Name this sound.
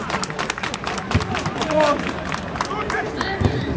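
crowd clapping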